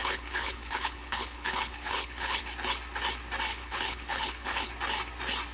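A spoon stirring thin oat porridge around a small metal saucepan, scraping against the pan in an even rhythm of about three strokes a second.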